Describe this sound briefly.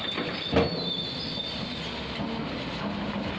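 Hyundai HX360L mining excavator working, its diesel engine and hydraulics running steadily with metallic clanking.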